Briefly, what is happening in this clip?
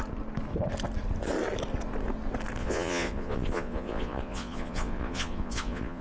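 Close-miked biting and chewing of sauce-glazed chicken thighs: wet, sticky mouth sounds with many small clicks and several louder bites spread through.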